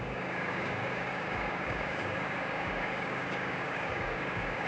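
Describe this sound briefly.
A mini multi-function rice huller-polisher (820 Pro) running steadily under load, milling paddy. There is a constant motor hum and the dense rushing rattle of grain passing through the rollers, with rice streaming from the outlet and bran blown into the sack.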